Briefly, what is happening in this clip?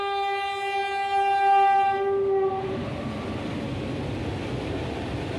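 A freight train's locomotive horn sounds a few short blasts.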